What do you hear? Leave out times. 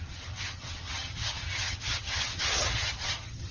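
Hands scrubbing shampoo lather into a wet dog's coat: irregular, uneven rubbing strokes.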